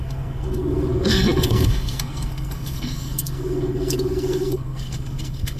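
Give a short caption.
Outgoing phone call ringing out on speakerphone.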